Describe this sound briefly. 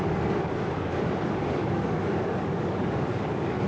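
Steady rumble and hum of a large car ferry's machinery running at the quay, even and unbroken, with a few faint steady tones in it.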